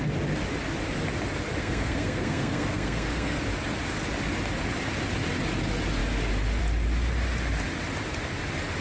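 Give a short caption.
Heavy rain pouring steadily onto a wet street.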